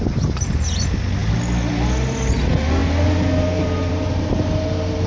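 Thwaites site dumper's diesel engine picking up revs as it pulls away, the pitch climbing for a second or two and then holding steady. Faint bird chirps come in at the start and near the end.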